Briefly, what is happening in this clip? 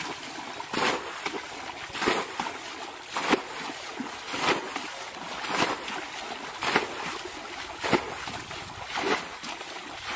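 Muddy water being bailed from a shallow paddy pool with a plastic bucket, draining it to catch fish.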